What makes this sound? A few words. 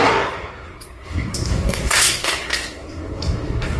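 gunshot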